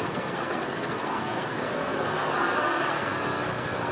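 Busy street traffic noise: motor vehicles running and passing in a steady, unbroken wash of engine and road sound.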